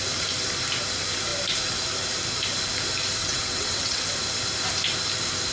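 Zucchini fritters frying in hot oil in a pan: a faint steady sizzle with scattered small pops and crackles, and a short low sound near the end.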